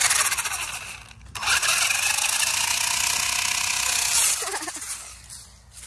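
RC car motor whining as it is throttled in two long bursts, its pitch rising and falling, with a gritty scraping of the wheels over the dirt trail.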